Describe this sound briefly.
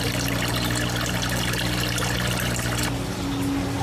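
Water trickling and splashing into a small garden fish pond, over a low steady hum.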